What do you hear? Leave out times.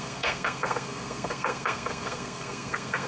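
A dozen or so faint, irregular clicks and taps as fingertips and fingernails dab and press embellishment mousse onto a small molded clay piece on a craft sheet.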